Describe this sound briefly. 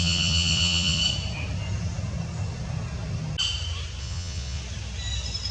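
Several short, high-pitched animal calls.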